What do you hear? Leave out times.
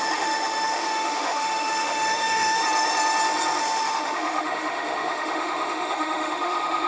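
Sieg SC4 mini lathe running, with a boring bar cutting the inside edge of a recess in a cast iron piston: a steady motor whine over the scrape of the cut.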